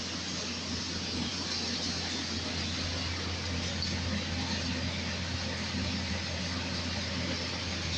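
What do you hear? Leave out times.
Groundnut processing machine with a sieve and blower running steadily: a constant motor hum under a continuous rattle of peanuts moving over the sieve and pouring out.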